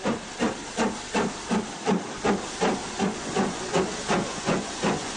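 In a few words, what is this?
steam locomotive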